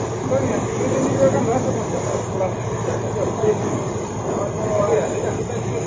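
Steady running noise of a fast passenger ferry under way: engine drone mixed with the rush of water churning in its wake.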